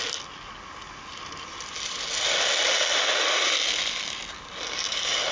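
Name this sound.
beads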